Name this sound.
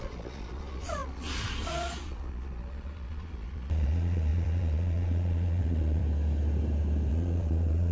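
fire truck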